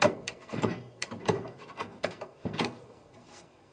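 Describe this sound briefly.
Hand tools working a timber beam to cut a lap joint.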